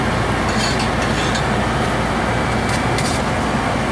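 Steady rushing hum of a kitchen fan running, with a few faint light clicks about a second in and again near three seconds.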